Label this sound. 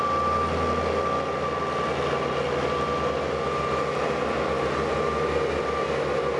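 motor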